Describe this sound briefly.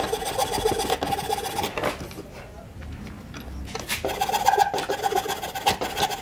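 A steel hand file rasping back and forth over a small metal part clamped in a bench vise, with a metallic ring under the strokes. It comes in three spells of quick strokes.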